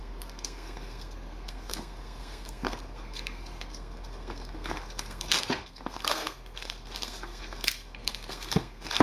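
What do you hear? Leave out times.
Clear plastic shrink-wrap being cut and peeled off a cardboard product box.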